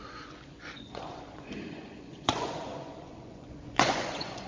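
Badminton racket strikes on a shuttlecock: two sharp hits about a second and a half apart, each echoing briefly in the large hall.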